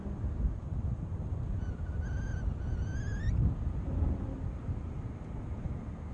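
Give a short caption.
Wind rushing over an action-camera microphone on a paraglider pilot in flight.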